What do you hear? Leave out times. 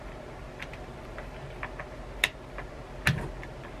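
Plastic water bottle's lid being worked by hand.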